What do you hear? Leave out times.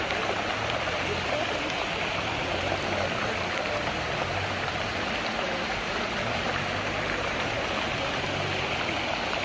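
Fast-flowing floodwater rushing steadily.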